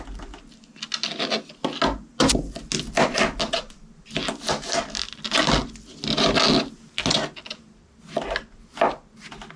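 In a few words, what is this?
aluminium foil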